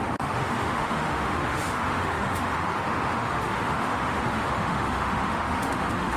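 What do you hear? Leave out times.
Steady, unchanging roar of distant engines: the continuous background noise of a busy airport.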